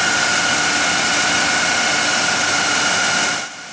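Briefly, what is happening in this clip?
Workshop machinery running steadily.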